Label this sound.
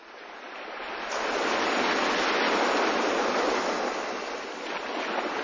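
ocean waves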